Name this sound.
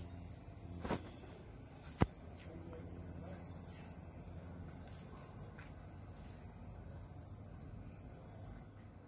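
cricket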